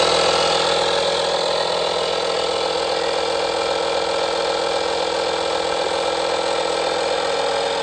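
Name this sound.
tyre inflator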